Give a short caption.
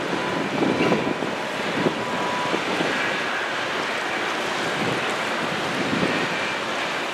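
Steady drone of large container ships' engines and machinery carried across the river, with faint steady whining tones over it and irregular gusts of wind on the microphone.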